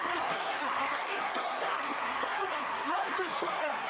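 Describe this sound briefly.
Large stadium crowd cheering and shouting just after a goal.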